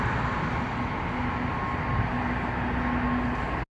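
Steady outdoor urban-industrial background noise, distant traffic with a faint machine hum, which cuts off abruptly just before the end.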